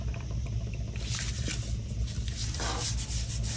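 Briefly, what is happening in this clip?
Paper Mate DryLine correction tape being run across a paper planner page.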